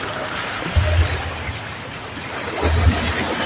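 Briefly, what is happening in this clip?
Small waves washing onto a pebble beach as a steady hiss.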